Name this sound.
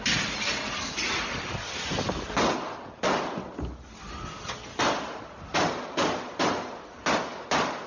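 gunshot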